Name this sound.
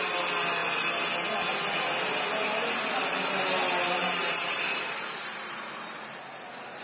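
power tool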